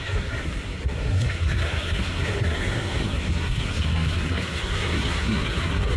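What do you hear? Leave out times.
Wind buffeting the microphone in uneven low gusts over the hiss of choppy, wind-whipped water.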